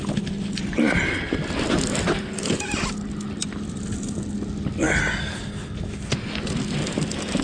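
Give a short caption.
Conventional fishing reel cranked close to the microphone while reeling in a hooked fish, with scattered clicks and handling knocks over a steady low hum.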